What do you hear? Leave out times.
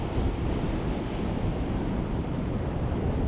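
Steady rush of ocean surf breaking against a rock seawall at high tide, mixed with wind buffeting the microphone of a moving bike camera.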